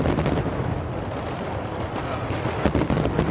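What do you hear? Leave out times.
Fireworks going off in quick succession: a dense stream of sharp bangs and crackles over a continuous rumble, with a few louder reports standing out.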